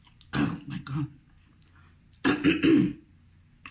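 A woman coughing and clearing her throat in two short bouts, the second louder, about half a second in and again about two and a half seconds in, while eating a spice-seasoned corn cob.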